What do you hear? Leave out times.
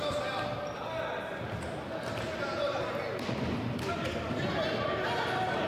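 Sound of a futsal game echoing around a large indoor sports hall.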